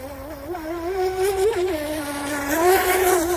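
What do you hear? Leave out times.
Henglong Tornado RC boat's brushless outrunner motor whining as the boat runs hard turns on the water, its pitch wavering up and down with the throttle.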